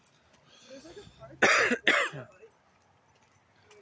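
A man coughing: two loud coughs in quick succession about halfway through, after a second or so of quiet.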